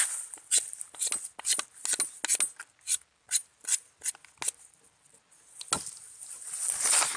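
Bolo knife chipping and scraping at a coconut palm trunk: a string of short sharp ticks, a brief pause, then one louder knock about five and a half seconds in, followed by rustling near the end.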